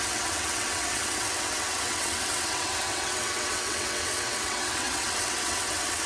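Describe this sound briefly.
Shop vac running steadily, a motor whine over rushing air as it pulls lint out of a dryer vent pipe.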